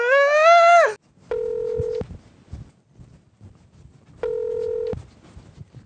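A man screams in terror, his voice rising steadily in pitch for about a second and a half before it cuts off sharply. Then a telephone ringback tone sounds twice, each a short steady tone about three seconds apart, as his call rings through.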